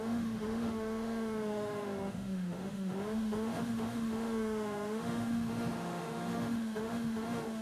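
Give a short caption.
Modified car's engine revved hard and held at high revs.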